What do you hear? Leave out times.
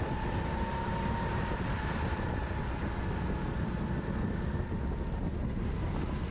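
Go-kart engine running under racing load, its pitch rising and falling as the kart brakes and accelerates through corners, over a dense rumble of engine and wind on the onboard microphone.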